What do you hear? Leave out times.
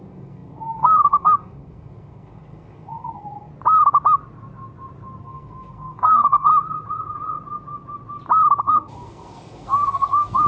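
Zebra dove (perkutut) cooing.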